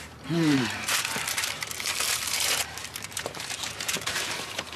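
Crunching and cracking, a dense run of sharp cracks and crackles. A short pitched sound, like a groan, rises and falls about half a second in.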